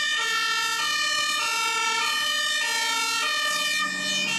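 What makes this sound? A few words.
siren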